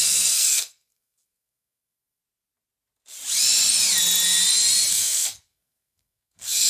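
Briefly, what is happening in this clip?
Power drill boring a 7/32-inch pilot hole through the wall into a wooden 2x4 stud for a lag screw, running in several bursts.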